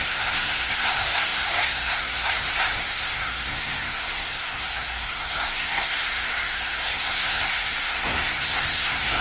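Pineapple slices sizzling steadily in bubbling brown-sugar-and-butter caramel in a frying pan. A fork clicks against the pan now and then as the slices are turned.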